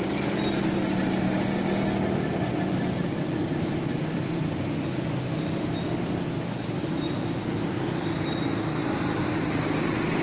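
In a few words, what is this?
engine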